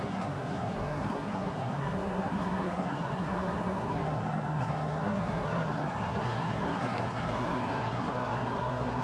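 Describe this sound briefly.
Ram pickup's Cummins inline-six turbodiesel running under way, heard inside the cab with road noise, gradually getting louder.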